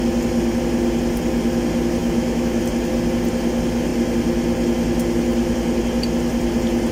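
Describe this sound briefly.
Steady low hum of a small motor, with a few faint small clicks over it.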